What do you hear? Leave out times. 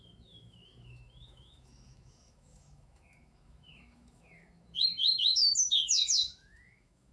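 Young double-collared seedeater (coleiro) chicks, about 12 days old, chirping.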